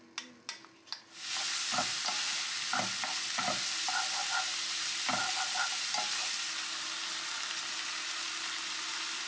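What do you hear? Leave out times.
Diced ham and vegetables frying in a ceramic-coated pan.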